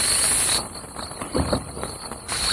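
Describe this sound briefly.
Night-time insect chorus: crickets chirping steadily in a high, pulsing trill.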